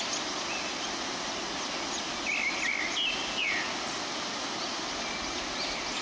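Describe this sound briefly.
Steady rushing of a fast river running over rocks and rapids.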